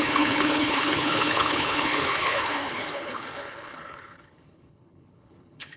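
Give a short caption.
KitchenAid Artisan tilt-head stand mixer running, its flat beater working a thick cream cheese mixture.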